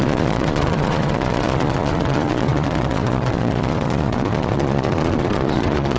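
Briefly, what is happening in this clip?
Space Shuttle launch.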